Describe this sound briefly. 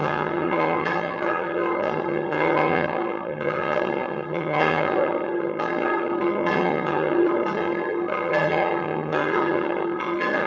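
Several swinging bronze church bells, cast in 1949 by Petit & Gebr.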